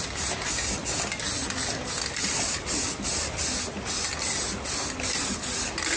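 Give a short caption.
Aerosol spray paint can hissing as paint is sprayed in quick short bursts.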